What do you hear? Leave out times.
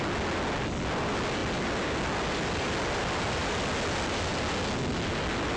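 Loud, unchanging rush of air and motor noise from a flying RC Su-25 model jet, picked up by a camera in its canopy, with no clear tone standing out of the noise.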